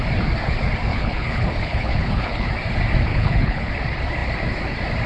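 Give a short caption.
Buckingham Fountain's water jets rushing and splashing down into the basin: a steady hiss of falling water.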